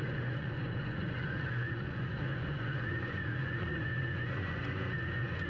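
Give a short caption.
Race engines running at speed in a steady, loud drone, their pitch wavering up and down as the drivers work the throttle.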